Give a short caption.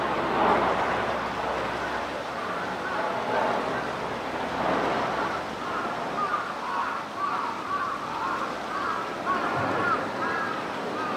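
Outdoor ambience of a steady rushing noise like flowing water, with faint distant voices coming and going.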